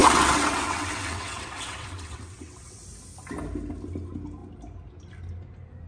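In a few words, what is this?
toilet flush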